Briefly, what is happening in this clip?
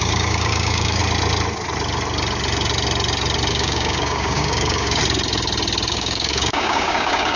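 A small motor running steadily with a low hum.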